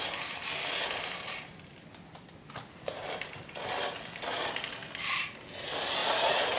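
Small toy RC car's electric motor and plastic gears whirring in several bursts of a second or two as it is driven on and off, the longest near the end.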